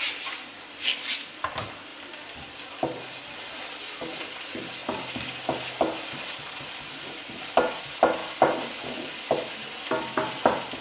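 Grated vegetables with onion and garlic sizzling in oil in a frying pan as they are stirred to soften. A spatula knocks and scrapes against the pan now and then, more often in the second half.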